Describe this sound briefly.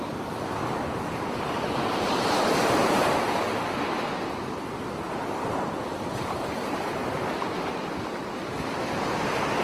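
Small sea waves breaking and washing up onto a shell-covered beach.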